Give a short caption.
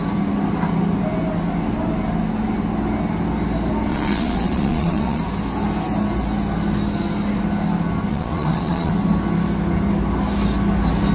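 Keihan 2200 series electric train standing at a station platform, its equipment giving a steady low hum.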